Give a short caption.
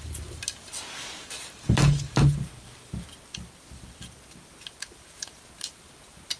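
Handling noise from a tennis racket frame being worked on by hand.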